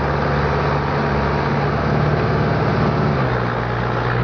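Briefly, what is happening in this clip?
Compact four-wheel-drive tractor's engine running under load as the tractor churns, bogged in deep paddy-field mud.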